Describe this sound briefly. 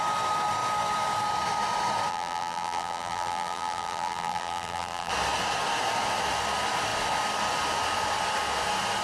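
Hand-held hair dryer running steadily, blowing air close over freshly painted plaster to dry it: an even rush of air with a steady whine from the motor.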